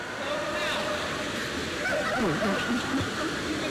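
Pool water splashing and sloshing against a camera held at the water's surface, a steady loud rush of noise, with voices faintly in the background.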